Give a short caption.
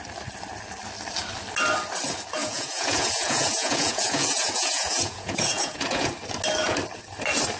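Steel ladle stirring and scraping against a steel pot of thickening kalakand mixture (reduced curdled milk with sugar and ghee), with a light sizzle.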